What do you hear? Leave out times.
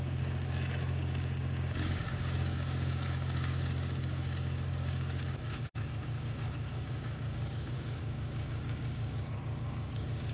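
Stick welding with 6010 rod: a steady hum of machine running under load, mixed with the arc's crackling hiss. The sound changes abruptly several times.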